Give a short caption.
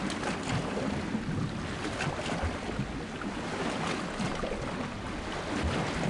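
Mediterranean sea waves washing and splashing at the shore, recorded in air just above the water.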